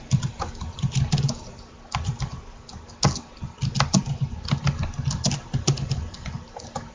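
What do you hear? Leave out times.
Typing on a computer keyboard.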